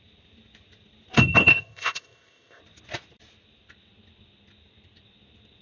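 Small steel parts clinking against each other and the metal machine table. A quick cluster of sharp, ringing metallic clinks comes about one and a half seconds in, two more follow just after, and a single clink comes about three seconds in.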